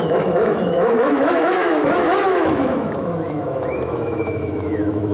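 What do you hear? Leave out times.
Stunt quad's engine revving up and down as it is ridden.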